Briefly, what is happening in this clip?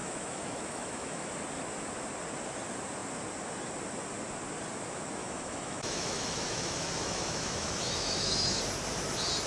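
Steady rushing outdoor noise, with no single sound standing out.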